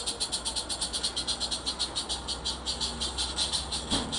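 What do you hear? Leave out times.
Roundhouse Dylan live steam model locomotive running, its exhaust a fast, even stream of hissing chuffs.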